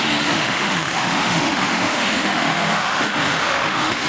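Several motocross dirt bikes racing on a dirt track, their engines overlapping and revving up and down as the riders work through the turns.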